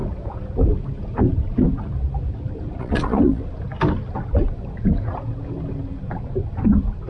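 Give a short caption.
Water slapping against the hull of a small drifting pilothouse boat, with irregular knocks and clunks on board.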